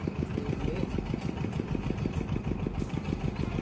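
A small engine running steadily at a fast, even chug.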